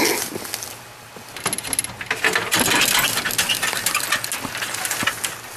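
Close rustling, scraping and clicking handling noise, with a short burst just after the start and a busier stretch from about two and a half seconds in, as the camera rubs against a flannel shirt.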